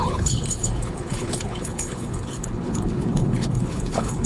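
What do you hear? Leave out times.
Basenjis whining in excitement inside a moving car: a few short, high whines over steady road and wind noise from an open window, with light metallic jingling.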